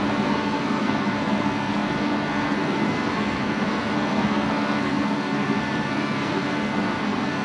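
Positive-pressure ventilation fan running steadily outside a building: an even rushing drone with a steady hum underneath.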